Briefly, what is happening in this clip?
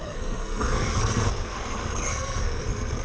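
Onboard sound of a Traxxas Slash RC truck driving over rough pavement: its electric motor and drivetrain whine rises and falls with the throttle over a heavy rumble of tires and chassis.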